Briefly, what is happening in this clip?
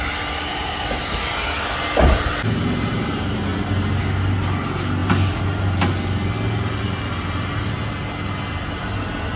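Electric heat gun blowing steadily while heating paint protection film at the edge of a car's boot lid.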